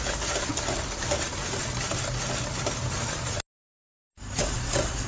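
Wire whisk stirring chocolate custard in a stainless steel pot, with light scraping and faint taps against the metal over a steady low hum. The sound cuts out completely for under a second a little before the end.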